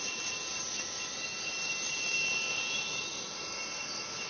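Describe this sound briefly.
Steady high-pitched turbine whine from an HH-60G Pave Hawk helicopter during start-up, with a hiss under it.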